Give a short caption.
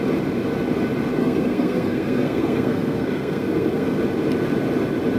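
Cabin noise inside a Boeing 737-800 descending toward landing: the steady drone of its CFM56-7B turbofans and airflow, with two steady low hums running through it.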